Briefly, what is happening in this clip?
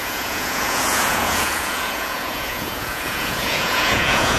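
Boeing 757-200 jet airliner on landing approach, its twin Rolls-Royce RB211 turbofans at low approach thrust.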